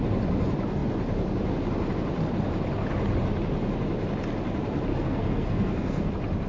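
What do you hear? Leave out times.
Steady wind and water noise on a small fishing skiff.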